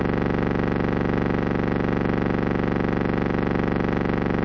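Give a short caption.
Steady buzzing hum with many even overtones: noise from the transfer of a silent film, not recorded sound.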